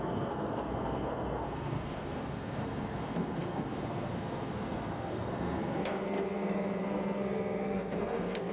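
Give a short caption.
Small fishing boats' engines running steadily under way, with water noise around them; the engine tone changes abruptly several times.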